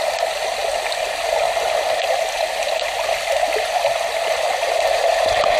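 Swimming-pool water heard underwater: a muffled, steady rush with an even hum and a few faint ticks.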